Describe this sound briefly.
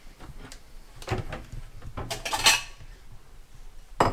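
Kitchen dishes and utensils clattering: a string of separate knocks and clicks.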